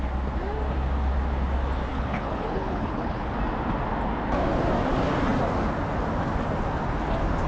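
Steady road traffic noise: a continuous rumble of passing cars, getting fuller about halfway through.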